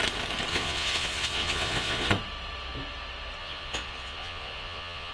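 Stick-welding (MMA) arc from a Pocweld MMA 200 mini inverter running with a dense, rapid crackle, then cutting off abruptly about two and a half seconds in as the bead is ended. A few faint clicks follow.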